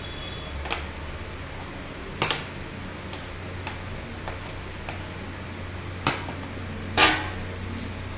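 A metal spoon clinking against the side of a stainless steel saucepan as tea is stirred on the boil: about eight sharp clinks at uneven intervals, over a steady low hiss. A dull low thump comes right at the end.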